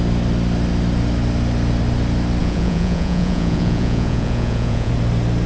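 Douglas DC-3's two radial piston engines and propellers running at steady approach power, an even drone that holds without change.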